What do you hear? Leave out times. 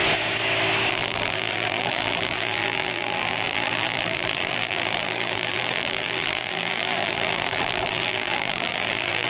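Electric sheep-shearing handpiece, driven from an overhead shearing machine through a jointed down tube, running steadily as it cuts a sheep's fleece. Its level wavers slightly as the comb and cutter work through the wool.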